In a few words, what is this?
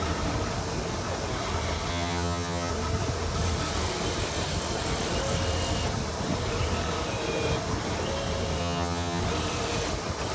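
boat engine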